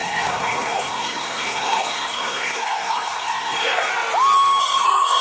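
Spectators in the stands cheering and yelling for a base hit, many short high-pitched shouts overlapping. About four seconds in, a louder single held high note joins and carries on to the end.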